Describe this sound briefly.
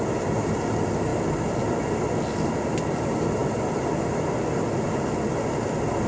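Steady rumble of an Alfa Romeo Spider's engine and tyres as the car drives slowly.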